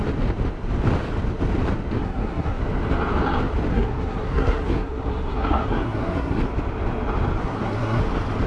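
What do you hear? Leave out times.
Motorcycle engine running at road speed under steady wind rush on the microphone.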